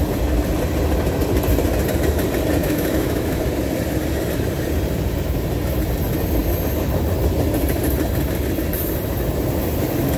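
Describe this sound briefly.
Norfolk Southern freight train's cars rolling past at close range: a steady rumble of steel wheels on rail, with a few sharp clicks along the way.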